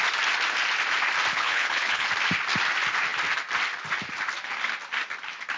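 Audience applauding, steady at first, then thinning out and dying away over the last two seconds or so.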